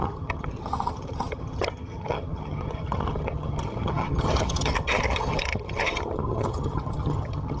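Irregular clicks, knocks and rattling from an airsoft player's gun and gear, with one sharp crack about one and a half seconds in and a dense run of rattling around five seconds.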